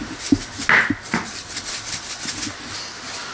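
A salt shaker being shaken over a bowl of beaten egg: three short taps about half a second apart, then a few faint small knocks of handling.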